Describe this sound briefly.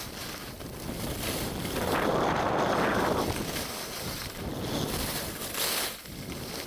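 Wind rushing over a skier's camera microphone on a fast downhill run, mixed with the hiss and scrape of skis on snow.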